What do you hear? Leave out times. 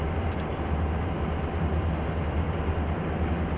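Four EMD GP-series ('Jeep') diesel locomotives running in a steady low drone as they bring a loaded freight train down a steep grade, growing louder as the train draws near.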